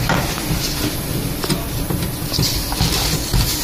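Light clicks and taps of parts and tools being handled inside an opened laser machine, about five spread unevenly, the loudest just after the start.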